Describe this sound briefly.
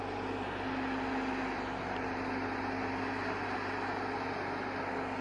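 Wheat thresher running steadily while threshing wheat: a loud, continuous machine drone with a steady low hum.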